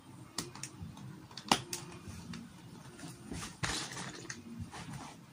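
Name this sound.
Lego bricks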